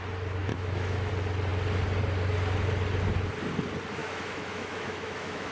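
Tour boat under way, its engine running steadily, with wind rumbling on the microphone that stops suddenly about three and a half seconds in.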